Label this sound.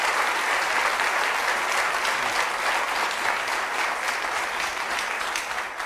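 audience applause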